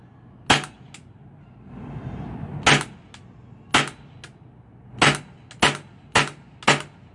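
Gas blowback airsoft pistol firing eight single shots at uneven intervals, each a sharp crack, a few followed by a faint click, as the magazine is shot empty.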